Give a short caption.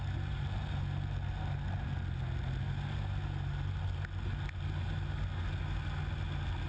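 Snowmobile engine running steadily under way.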